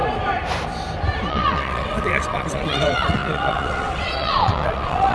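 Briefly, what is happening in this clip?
Players and spectators calling and shouting across a soccer pitch inside a large sports dome, over a steady low hall rumble.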